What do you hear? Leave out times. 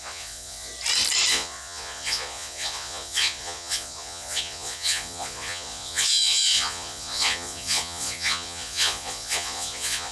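Utensil stirring a thick, saponifying homemade detergent mixture of oil and caustic soda in a plastic bowl: wet sloshing with many small clicks and taps against the bowl, as the mix is worked towards its setting point.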